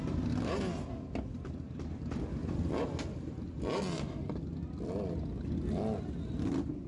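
Motorcycle engines running at low speed with a heavy low rumble, revved in short blips about once a second, each rising and falling in pitch, with a few sharp cracks among them.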